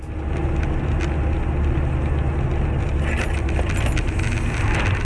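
Steady engine and road rumble inside a moving car's cabin, picked up by a dashcam, with light clicks and rattles. A hiss, typical of tyres on a wet or slushy road, grows louder about two and a half seconds in.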